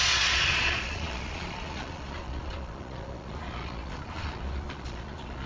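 A hard, long breath on a high-powered sub-ohm vape: a sudden hiss of rushing air that fades away over about a second and a half, followed by a low steady background.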